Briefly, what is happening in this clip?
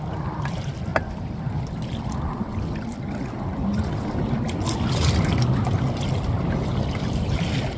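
Water lapping and splashing around a small boat, with a low motor hum that comes and goes.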